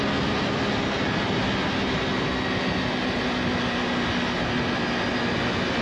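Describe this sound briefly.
Triumph Tiger Sport 660's three-cylinder engine running at riding speed under a steady rush of wind.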